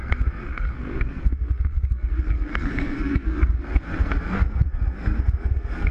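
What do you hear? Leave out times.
MX2 motocross bike engine being ridden hard on a dirt track, revving up and falling off again and again as the rider throttles through corners and straights. A constant deep rumble runs underneath.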